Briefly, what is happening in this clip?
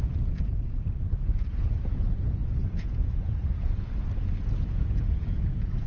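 Wind buffeting the microphone: a loud, unsteady low rumble, over a breezy estuary with choppy water.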